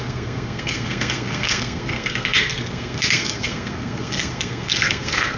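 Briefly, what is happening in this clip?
Hands peeling the dry, papery skin off an onion.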